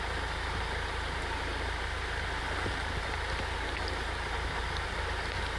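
Steady outdoor background hiss with a low rumble underneath and a few faint scattered ticks.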